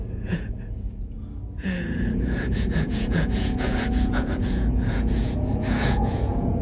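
A man breathing hard and gasping, a few ragged breaths at first, then quick heavy breaths several a second from about one and a half seconds in, over a low steady hum.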